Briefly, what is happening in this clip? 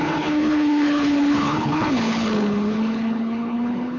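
Two drag-racing cars, one a black Honda Civic EK hatchback with a turbocharged stock four-cylinder on 10 psi of boost, accelerating hard down the strip, engines revving high.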